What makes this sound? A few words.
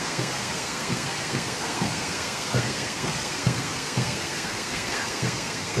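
noise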